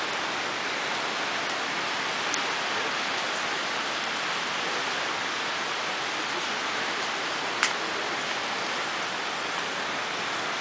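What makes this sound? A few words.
hiss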